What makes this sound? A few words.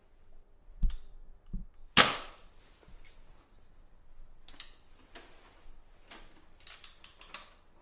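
air rifle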